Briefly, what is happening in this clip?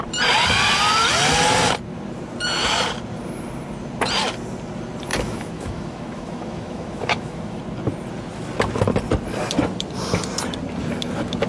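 Cordless electric screwdriver whirring in short runs, backing out the steering-column shroud screws, with clicks and knocks of the tool against the plastic trim.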